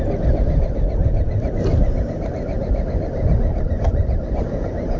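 Steady, loud low rumble of a boat on open water, with a single sharp click about four seconds in.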